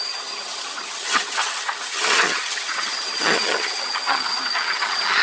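A steady high-pitched insect drone in the field, with a few scattered rustles and knocks; the loudest rustle comes near the end.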